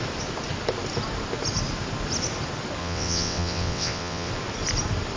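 A small bird chirping, a short high chirp repeating roughly once a second over faint outdoor background noise.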